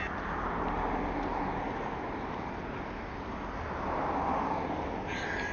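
Road traffic passing on the street alongside: a steady rush that swells twice as cars go by. Near the end comes a brief high-pitched squeal.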